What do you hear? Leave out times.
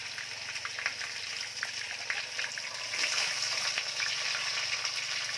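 Whole fish frying in hot oil in a wok over a wood fire: a steady sizzle with fine spattering crackles.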